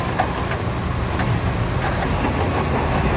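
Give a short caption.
Heavy diesel earthmoving machinery running steadily, with a few sharp metallic clanks.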